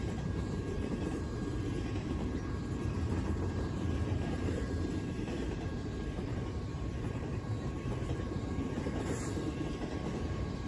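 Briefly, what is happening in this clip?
Double-stack intermodal freight cars rolling past at speed: a loud, steady rumble of steel wheels on the rails, with a faint steady high whine above it.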